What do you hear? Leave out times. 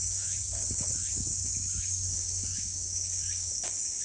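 Steady, high-pitched chorus of insects, with scattered short chirps.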